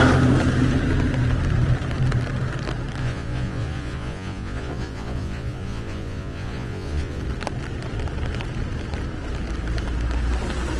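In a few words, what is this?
car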